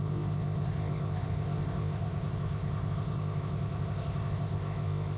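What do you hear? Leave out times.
Steady low machine hum.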